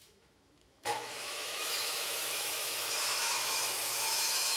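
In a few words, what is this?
table saw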